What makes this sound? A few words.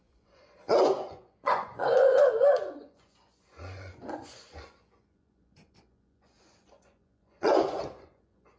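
dog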